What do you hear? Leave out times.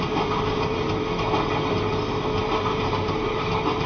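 Valtra N91 tractor's diesel engine running steadily under load while pulling a Kverneland plough, heard from inside the cab, with a steady tone over the engine hum.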